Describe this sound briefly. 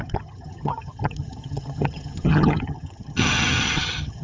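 Scuba diver breathing through a regulator underwater: a hiss through the demand valve on each inhale.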